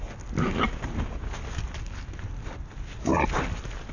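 Wild boar grunting twice at close range, a short grunt about a second in and a louder one near the end, over the faint steady hiss of a trail camera's microphone.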